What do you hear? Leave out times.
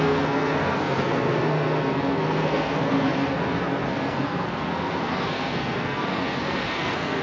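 Steady outdoor rumble and hiss of street traffic.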